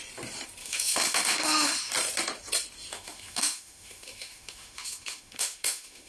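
Packaging rustling and crackling in short, irregular bursts with a few sharper clicks as a small pink package is handled and opened.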